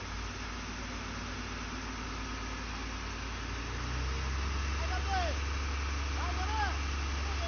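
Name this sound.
crane engine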